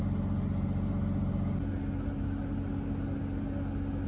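Fire truck's diesel engine idling with a steady low hum, its tone shifting slightly about one and a half seconds in.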